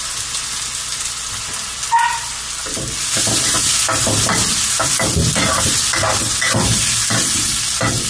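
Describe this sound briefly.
Chopped onion and garlic sizzling in hot oil in a wok, stirred with a metal spoon that scrapes and clinks against the pan.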